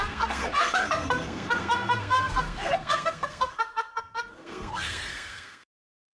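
A woman laughing hard in rapid, pitched bursts. About four and a half seconds in, the laughter trails into a long breathy sound that cuts off suddenly.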